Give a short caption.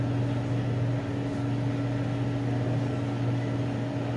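Steady low hum of a BTS Skytrain car standing at a station platform, its onboard equipment running.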